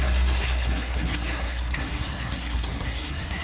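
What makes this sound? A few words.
pouring water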